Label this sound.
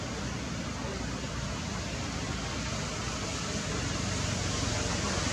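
background noise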